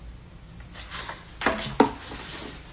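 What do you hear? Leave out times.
A picture book being handled: pages rustling and a few short, soft knocks as it is lowered onto a wooden tabletop and its page turned.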